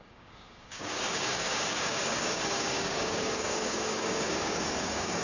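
Water jet spraying onto a car wheel and tyre, rinsing off the wheel cleaner. It starts suddenly about a second in and then runs as a steady hiss.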